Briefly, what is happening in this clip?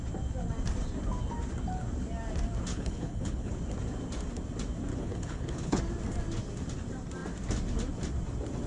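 Duquesne Incline funicular car riding up its steep rail track, heard from inside the car: a steady low rumble with frequent sharp clicks and rattles.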